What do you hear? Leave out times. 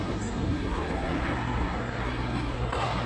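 Murmur of distant voices over a steady low hum.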